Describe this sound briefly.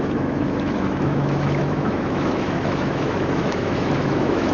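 Fishing boat underway: a steady engine drone under water rushing past the hull and wind on the microphone.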